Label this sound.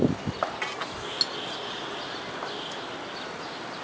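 plate handling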